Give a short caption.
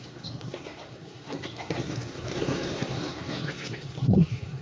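A flock of rock pigeons at close range: scattered wing flutters and flaps with now and then some cooing.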